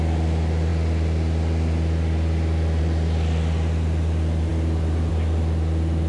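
Steady, deep engine and propeller drone of a single-engine high-wing light airplane in flight, heard from inside the cabin.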